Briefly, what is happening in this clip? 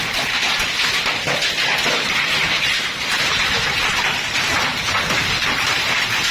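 Heavy rain mixed with hail pelting down: a steady, dense hiss made of countless small impacts.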